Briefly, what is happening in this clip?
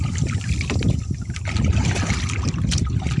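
Wooden paddle dipping and splashing in sea water alongside a small outrigger boat, over a steady low rumble.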